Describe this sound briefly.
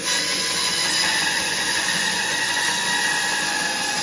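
Bandsaw running and cutting crosswise through a rowan log, a steady hiss with a faint whine.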